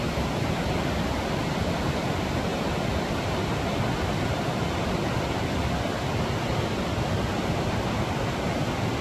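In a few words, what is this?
water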